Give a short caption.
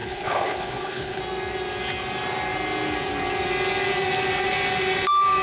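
DJI Mavic Mini quadcopter hovering just after an automatic takeoff: a steady, even propeller whine that grows slowly louder.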